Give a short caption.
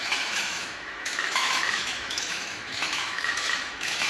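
Many small plastic balls rolling and clattering through a plastic marble run's tubes, spinning around its funnels and dropping into the catch cup.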